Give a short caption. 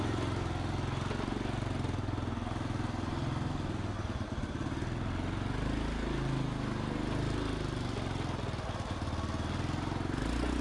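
Small motorbike running as it is ridden, the engine note shifting a little with speed.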